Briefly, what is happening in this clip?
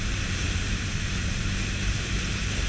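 Honda ST1300 Pan European motorcycle at steady motorway speed: the V4 engine's low hum under heavy wind rush on the microphone.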